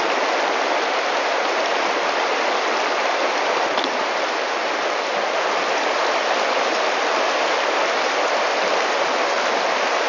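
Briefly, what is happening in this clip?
A shallow mountain river running over rounded cobbles and small riffles, a steady even rush of water.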